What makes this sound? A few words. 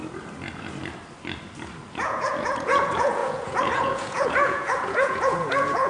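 dogs, gunshot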